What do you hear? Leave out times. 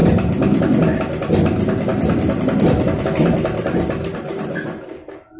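Domestic sewing machine stitching a seam through fabric.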